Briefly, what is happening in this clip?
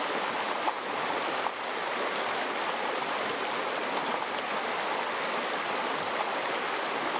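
Shallow mountain creek rushing steadily over a rocky bed.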